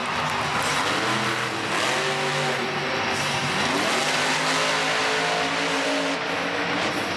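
Supercharged monster truck engines revving in repeated bursts, each held for about a second before dropping off, with pitch sweeping up about three and a half seconds in and again near the end.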